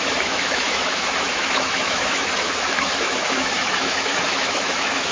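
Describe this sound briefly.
Shallow creek flowing steadily over low, flat rock ledges, a continuous rippling babble of water.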